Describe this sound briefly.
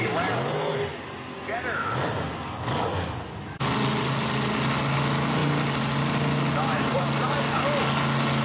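Two drag-race launches by pairs of muscle cars. Engines hold steady revs on the line.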